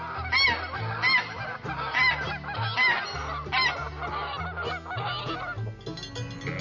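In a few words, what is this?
goose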